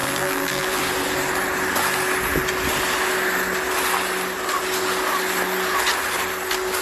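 River rapids rushing steadily over rocks, with a faint sustained drone tone held underneath.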